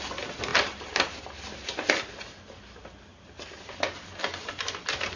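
Metallic silver/gold kraft paper rustling and crinkling as it is folded and creased by hand: a string of short crinkles, with a quieter spell a little past the middle.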